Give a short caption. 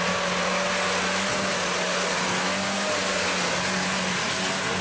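Off-road 4x4's engine working hard as it pulls through deep mud.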